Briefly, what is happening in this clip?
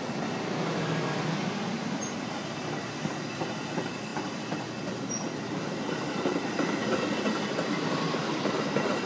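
Metra commuter train departing: stainless-steel bilevel passenger cars rolling past at close range on their steel wheels.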